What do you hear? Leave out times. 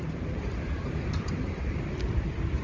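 Steady low rumble of outdoor background noise.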